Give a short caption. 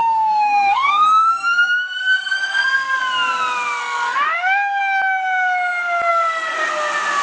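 Emergency-vehicle sirens wailing on passing rescue trucks.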